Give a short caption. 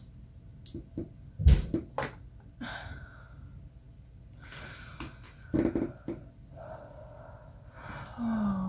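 Small sharp clicks and taps of jewellery pliers and wire being worked.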